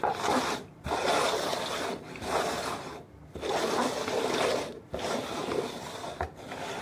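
Paper cups being slid and shuffled by hand across a textured floor mat: scraping in about five bursts with short pauses between, after a sharp tap just at the start.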